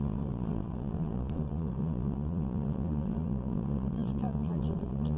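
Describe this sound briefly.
Steady road and engine drone heard from inside a moving car's cabin, with a constant low hum.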